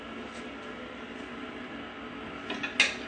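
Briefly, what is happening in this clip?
Cutlery clinking and the wire racks of a Whirlpool WFO3P33DLXUK dishwasher rattling as they are handled.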